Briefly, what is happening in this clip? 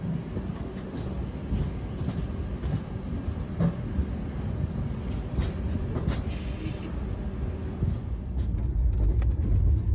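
Indian Railways passenger train running at speed, heard from the coach doorway. The wheels click sharply over rail joints above a low rumble.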